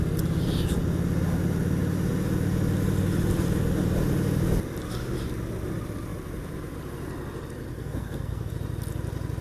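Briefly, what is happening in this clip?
Honda VT750S motorcycle's V-twin engine running at low road speed, heard from the rider's seat.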